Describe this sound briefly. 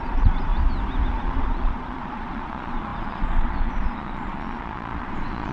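Boeing 787-8 jet engines running at low thrust as the airliner taxis and turns to line up on the runway, a steady hiss with an uneven low rumble underneath. Faint bird chirps sound over it.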